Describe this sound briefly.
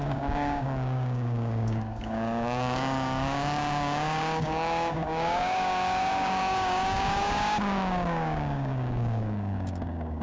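1972 Datsun 510's L16 SSS 1.6-litre four-cylinder engine, heard from inside the cabin, revving up and down repeatedly under hard driving, with brief dips at gear changes or lifts.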